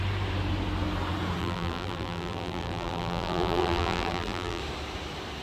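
Steady rush of a storm-swollen, muddy creek pouring over rapids, with a low hum in the first second and a half.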